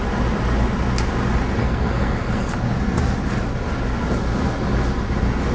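Steady low room hum with a few faint light clicks and taps as a plastic cookie cutter is pressed through rolled gingerbread dough onto the table.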